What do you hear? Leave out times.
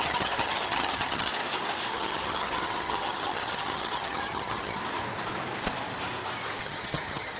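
Steel roller coaster cars running along the track close by: a loud, steady rumble and rattle of wheels on steel rail, with rapid clicking throughout.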